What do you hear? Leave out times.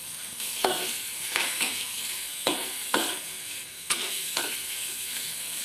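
Diced meat sizzling in hot oil in a wok over a gas flame while it is stirred, the spatula clicking and scraping against the pan.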